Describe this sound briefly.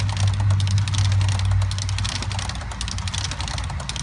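HO scale model tank cars rolling past on the track, their wheels making a fast, steady clicking over the rail.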